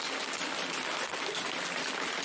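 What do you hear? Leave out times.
Steady rain falling, with a dense stream of separate raindrops clicking over an even hiss.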